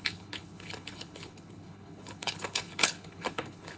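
A deck of tarot cards being shuffled by hand: a run of quick card clicks and flicks, thickest about two and a half to three and a half seconds in.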